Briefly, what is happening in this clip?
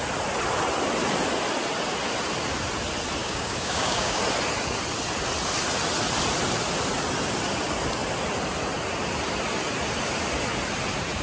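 Ocean surf breaking and washing up the sand at the shoreline: a steady rush of water that swells in a few broad surges as waves come in.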